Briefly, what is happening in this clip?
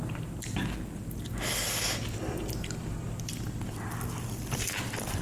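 A person biting and chewing dosa close to the microphone, with wet mouth smacks and many small crisp clicks throughout.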